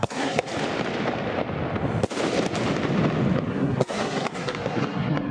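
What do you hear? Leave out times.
Gaoo 'Blue Tail' 13-shot, 25 mm-calibre consumer firework battery firing.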